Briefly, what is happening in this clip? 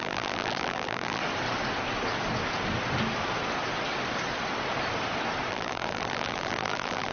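Steady rain falling on leaves and hard surfaces: an even hiss of rainfall with scattered individual drop ticks.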